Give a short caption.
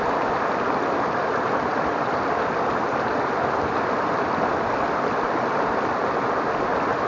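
River water rushing steadily over a small rock cascade between boulders, recorded close to the water's surface.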